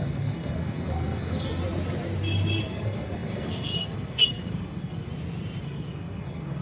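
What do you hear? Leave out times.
Road traffic running steadily.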